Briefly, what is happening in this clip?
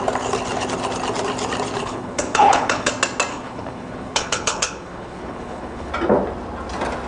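Metal kitchenware clinking and knocking: pots and utensils handled in bursts.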